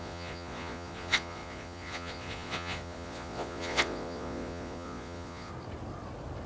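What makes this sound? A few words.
fishing reel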